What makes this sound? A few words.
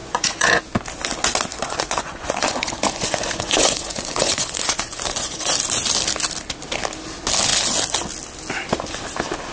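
plastic wrap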